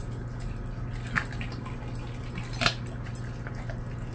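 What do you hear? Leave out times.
A dog gnawing a raw chicken drumstick in a stainless steel bowl: scattered crunches, and clicks of bone and teeth against the metal.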